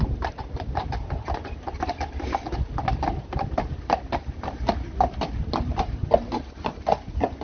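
Hooves of a pair of carriage horses clip-clopping on a tarmac road, an uneven run of sharp strikes several times a second.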